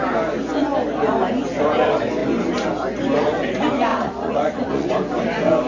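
Several people talking at once in a large room: overlapping, indistinct conversation with no single voice standing out.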